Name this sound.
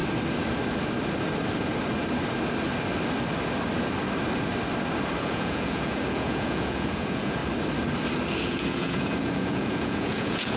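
robot dog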